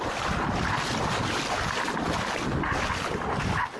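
Water splashing and sloshing as someone wades through ankle-deep water, pulling a small plywood dory by hand, with wind buffeting the microphone.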